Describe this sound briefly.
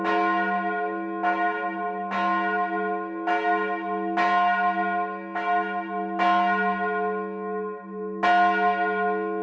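Full peal of two swinging bronze church bells, heard close up inside the bell tower.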